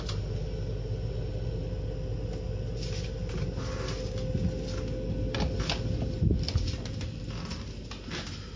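A wooden sliding door with glass panels is slid open, with scattered clicks and knocks of the door and of steps, and the loudest knocks come about six and a half seconds in. Under it all runs a steady low hum.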